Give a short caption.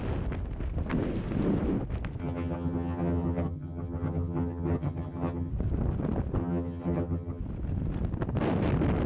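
Loud rushing wind buffeting the microphone of a camera during a tandem skydive, gusting unevenly.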